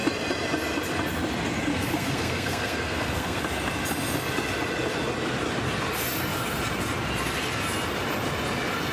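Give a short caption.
Double-stack intermodal freight train's cars rolling past close by at speed: a steady loud rumble with steel wheels clacking over the rail joints.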